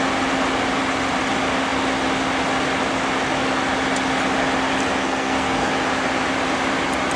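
Steady machine hum with fan-like noise and a constant low tone, with a few faint light ticks about halfway through and near the end.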